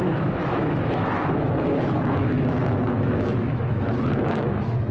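F-35A Lightning II's single Pratt & Whitney F135 engine in afterburner: loud, continuous jet noise with rapid crackle as the fighter climbs steeply into a high-alpha loop.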